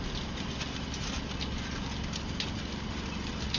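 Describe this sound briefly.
Drilling rig's diesel engine running steadily.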